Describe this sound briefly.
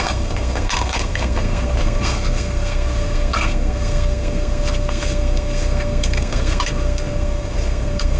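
Irregular light taps, clicks and rustles of cardstock being handled as the glued side seam of a paper popcorn box is pressed and held together.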